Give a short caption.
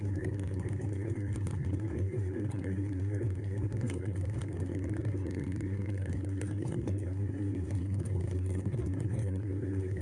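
Steady low drone of a moving road vehicle, with a light jingling rattle over it.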